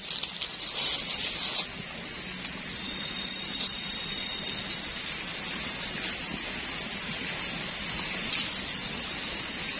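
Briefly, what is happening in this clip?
Steady rain hiss with a continuous, slightly wavering high-pitched whine.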